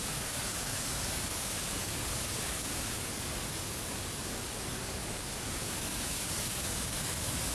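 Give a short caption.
Large waterfall in heavy flow, swollen by rain and snow, heard from right beside it: a loud, steady rush of falling water.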